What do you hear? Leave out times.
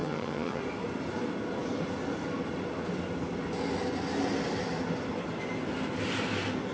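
Electric-hauled intermodal freight train of container and swap-body wagons rolling past close by: steady rumble and clatter of wheels on rail, with sharp knocks over rail joints and thin squealing tones from the wheels at times.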